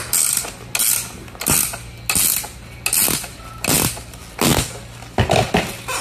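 Ratcheting wrench clicking in short bursts, one swing after another, as it tightens the nuts on the saddle's seat-post clamp. The loudest burst comes about four and a half seconds in.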